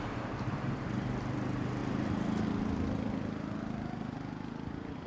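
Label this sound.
scooter engine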